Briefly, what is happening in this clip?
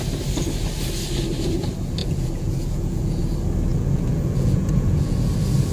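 Car's engine and tyres rumbling steadily, heard from inside the cabin as the car drives slowly forward.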